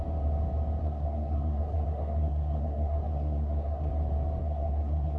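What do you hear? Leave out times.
NABI 42-BRT transit bus heard from inside the passenger cabin.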